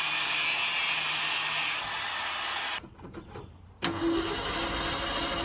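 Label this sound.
angle grinder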